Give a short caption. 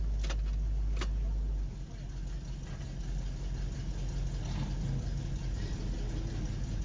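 A 1967 Chevy II Nova's engine running at low speed as the car creeps along, heard from inside the cabin.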